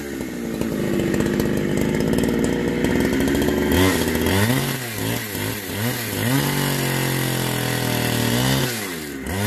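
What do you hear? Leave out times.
Two-stroke chainsaw running while cutting through a log, its engine pitch repeatedly sagging and climbing as it works in the wood.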